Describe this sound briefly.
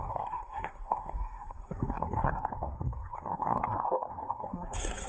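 Underwater sound from an action camera held below the sea surface: muffled sloshing and gurgling of seawater with small bubble clicks, the higher sounds cut off.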